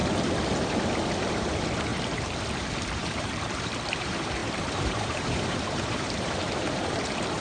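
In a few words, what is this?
waves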